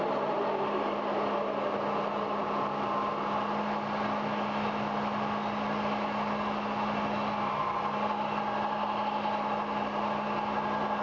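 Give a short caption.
Tarnow 22 x 105 engine lathe running under power: its 10 HP main motor and geared headstock give a steady hum with gear whine.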